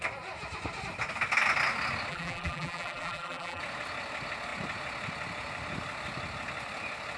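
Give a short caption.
Diesel engine of a 1999 Sterling boom truck running.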